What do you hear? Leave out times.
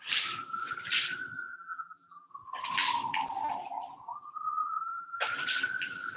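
Watercolor paint flicked from a brush onto a large sheet of paper.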